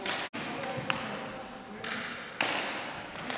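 Ball hockey play on a gymnasium's hardwood floor: sticks clacking and the ball striking the floor, with players' voices echoing in the hall. A sharp click comes about half a second in, and the sound gets louder shortly before two and a half seconds in.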